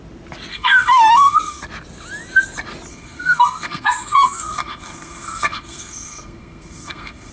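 Small terrier-type dog whining: a high, wavering whimper about a second in, the loudest sound, followed by several short whimpers over the next few seconds and one faint one near the end.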